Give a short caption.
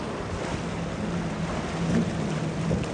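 Motorboat engines running over waves and wind noise on the microphone.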